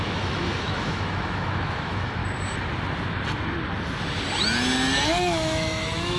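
Electric motor and propeller of an RC trainer plane spooling up with a rising whine about two-thirds of the way in, then holding a steady pitch at launch throttle. Before that, a steady rushing noise, like wind on the microphone.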